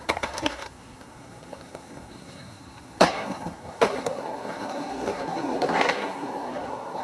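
Skateboard sounds: a few clattering knocks near the start as a skater and board hit the pavement, then a loud sharp snap of the board about two and a half seconds in, a short scrape along a curb ledge, a second sharp clack on landing, and the wheels rolling on asphalt, rising and then holding steady.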